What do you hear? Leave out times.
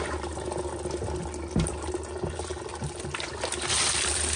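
Water sloshing and splashing in a large glazed earthenware water jar as it is scooped out and scrubbed.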